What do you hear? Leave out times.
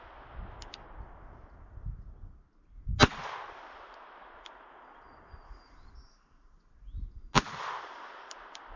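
NAA Mini revolver firing .22 Short rounds.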